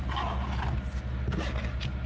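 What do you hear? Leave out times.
Trading cards being handled by hand: light, scattered rustles, scrapes and small clicks over a steady low hum.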